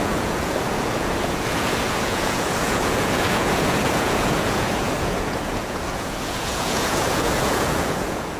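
Ocean waves and surf washing in a steady rush, swelling twice and fading out near the end.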